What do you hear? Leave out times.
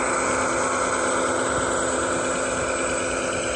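ESU H0 model of a DB class 216 diesel locomotive running with its sound decoder playing diesel engine sound through its small loudspeaker, with the whine of the model's motor.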